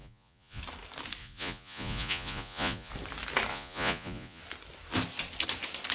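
Foam-bead slime being squeezed and kneaded by hand: irregular crunchy crackles and sticky pops as the beads shift and the slime pulls apart, starting after a short quiet moment at the beginning.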